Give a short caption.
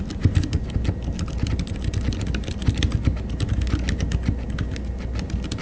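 Steady touch-typing on a gasket-mounted Cheap60 60% mechanical keyboard fitted with Outemu Silent White linear switches, the key presses quiet and low-pitched. The switches have silencing pads on the top and bottom of the stems, and the large stabilizers are not lubed.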